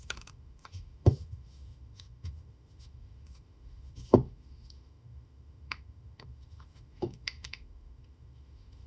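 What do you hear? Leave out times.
Nail-stamping tools being handled on a table: a short stretch of scratchy scraping with quick small clicks.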